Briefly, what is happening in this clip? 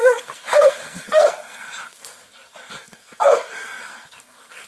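A series of short, pitched animal cries, each bending up and down in pitch.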